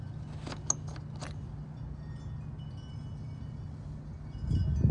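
A few light metallic clicks from the handled radiator cap over a low steady hum. Near the end a loud rough rustling noise builds up.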